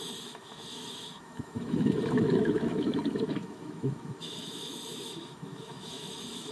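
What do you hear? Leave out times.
Scuba diver breathing through a regulator underwater: a hissing inhalation.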